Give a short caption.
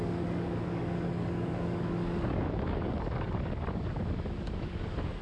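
Outboard motor of a small trailer boat running underway.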